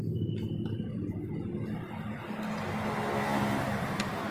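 A motor vehicle engine running steadily, growing louder and noisier about halfway through. A single sharp click comes near the end.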